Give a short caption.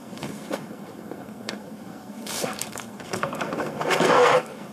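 Handling noises as a laptop is lowered onto a plastic laptop cooling pad.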